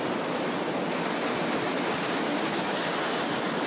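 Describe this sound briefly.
Ocean surf washing onto a sandy beach: a steady rushing of breaking waves that swells and eases.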